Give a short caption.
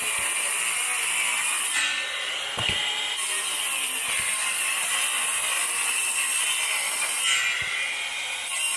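Woodworking power machine running and cutting wood.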